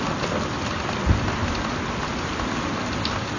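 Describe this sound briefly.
Steady rain from a subtropical storm falling on trees and a lawn, with a few faint ticks of single drops.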